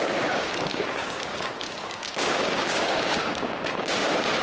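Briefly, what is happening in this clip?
Aerial fireworks going off all around: a continuous rumble of overlapping bangs with frequent sharp cracks.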